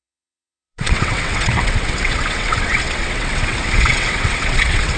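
Flowing river water around a wading angler, with a low rumble and a few small clicks. It starts abruptly about a second in and cuts off just before the end.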